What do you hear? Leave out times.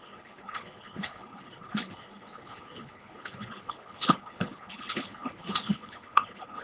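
Close eating sounds of people eating rice and curry by hand: irregular soft clicks and smacks of chewing and lips, scattered without a steady rhythm.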